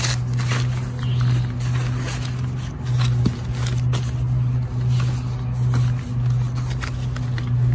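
Nylon tent fabric rustling, with light clicks and scrapes as a tent pole end is worked into a plastic hub, over a steady low hum.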